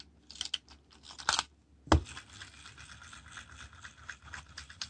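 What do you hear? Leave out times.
Vintage tin wind-up hatching-chick toy: its clockwork being wound by the key in a series of short ratcheting turns.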